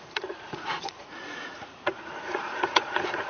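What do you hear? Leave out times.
Hand-cranked chainsaw chain rivet spinner being turned, with irregular metallic clicks and scraping as the spinner head rounds over the rivet of a master link.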